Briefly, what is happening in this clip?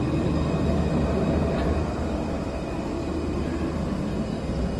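Alstom Citadis 302 articulated tram running past on curved track.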